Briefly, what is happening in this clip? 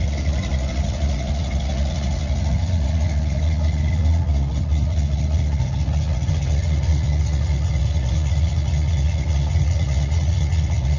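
A silver 1980s Chevrolet Monte Carlo's engine idling loudly and steadily with a low exhaust note.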